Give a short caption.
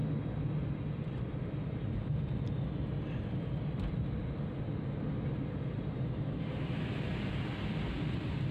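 Steady engine and road rumble of a moving Toyota car, heard from inside the cabin.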